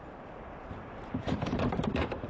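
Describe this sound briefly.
Knocks and thumps on a fishing kayak's hull, in three clusters.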